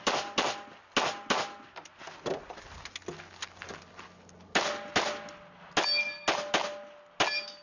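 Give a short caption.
Glock 34 9mm pistol fired in rapid strings.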